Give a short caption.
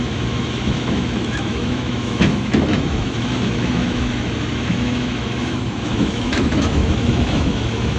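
Caterpillar 349F hydraulic excavator working under load: its diesel engine runs with a steady drone and a wavering whine, with scattered knocks and clunks as the bucket tears out stumps and roots.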